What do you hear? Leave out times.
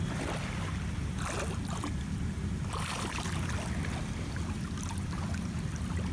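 Shallow seawater splashing and sloshing irregularly as a person moves and kicks in it.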